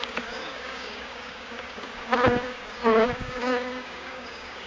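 Honeybees buzzing in a dense, steady hum from a heavily populated colony stirred up as its hive is opened. There is louder, wavering buzzing twice, about two and three seconds in, as bees pass close.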